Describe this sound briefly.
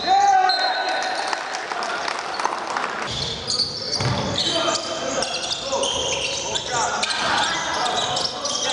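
Basketball game in a large sports hall: players' voices and shouts echoing, with a basketball bouncing on the court floor and short sharp knocks and squeaks of play.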